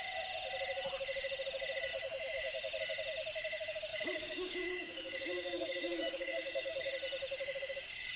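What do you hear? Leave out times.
Night chorus: insects chirping in steady rapid pulses, with repeated low hooting calls and longer wavering held notes from night animals over them.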